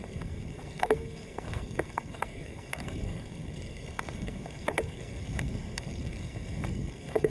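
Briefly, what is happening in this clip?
Bicycle riding over rough, cracked pavement.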